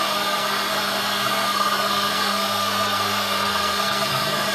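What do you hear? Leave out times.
REU1325A CNC router with vacuum table running.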